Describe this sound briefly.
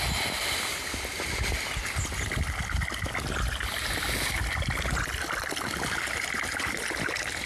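Footsteps crunching through crusted snow as a person and a dog move across it, with low thumps throughout.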